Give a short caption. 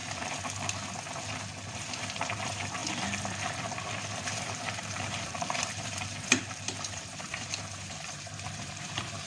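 Bihon rice noodles being stirred in a stainless steel pot of boiling broth: steady bubbling with the slosh and scrape of stirring. A few sharp clicks come through as the utensil knocks the pot.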